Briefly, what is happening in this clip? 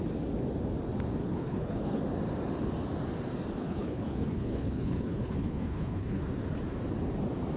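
Ocean surf breaking and washing up a sandy beach in a steady rush that swells and eases, with wind buffeting the microphone.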